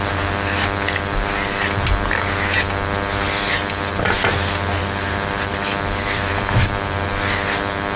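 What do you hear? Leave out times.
A rubber-bristled grooming brush stroked repeatedly through a cat's thick coat, giving faint soft rustles. A few sharp clicks stand out.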